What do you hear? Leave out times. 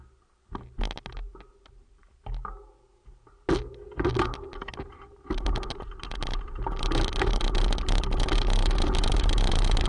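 A few knocks and scrapes as the handlebar camera is turned on its mount.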